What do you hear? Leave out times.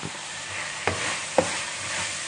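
Diced carrots and vegetables sizzling in hot oil in a metal pan while a metal spoon scrapes and stirs them, with a few sharp clinks of the spoon.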